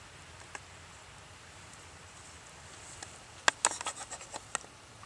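Hand-carved wooden spatula tapping and scraping against a tin can frying pan while cutting fried eggs: a few faint ticks, then a quick cluster of sharp clicks about three and a half seconds in.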